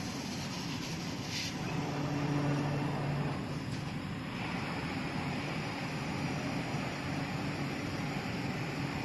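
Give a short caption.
JQ1830 CO2 laser fabric-cutting machine running with its exhaust fan: a steady rushing noise.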